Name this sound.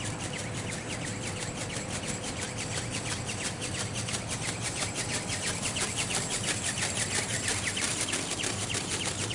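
ornithopter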